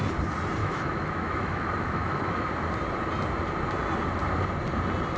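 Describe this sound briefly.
Honda Supra GT-R 150's single-cylinder engine running steadily at speed, mixed with constant wind rush over the dash-mounted camera.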